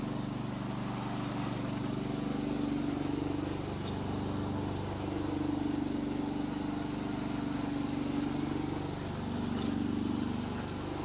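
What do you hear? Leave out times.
Small petrol engine of a Honda Izy 466 SK walk-behind lawn mower running steadily.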